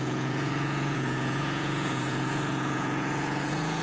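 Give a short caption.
Diesel engine of a Massey Ferguson pulling tractor running hard at full throttle as it drags the weight sled, loud and steady.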